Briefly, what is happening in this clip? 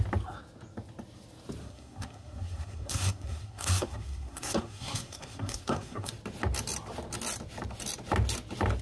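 Socket ratchet wrench clicking in quick runs with short pauses, worked back and forth on a stuck bolt at a car battery.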